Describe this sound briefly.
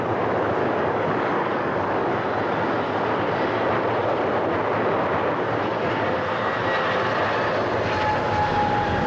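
Airbus A310 airliner passing low overhead on final approach.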